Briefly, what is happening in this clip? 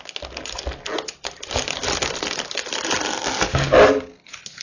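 Packaging being handled: the crinkle of the keyboard's clear plastic sleeve as it is lifted from its box, and the rustle of paper and cardboard. It comes in irregular bursts with quiet gaps between them.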